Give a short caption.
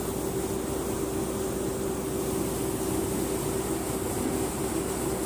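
Chunyu combine harvester running steadily at working speed while its unloading auger pours grain onto a pile, with a constant whine over the engine noise.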